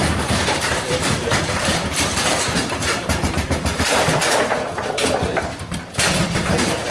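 Table football in play: the ball knocking against the figures and table walls and the rods clacking, in a dense run of sharp knocks over a steady clatter of play at other tables.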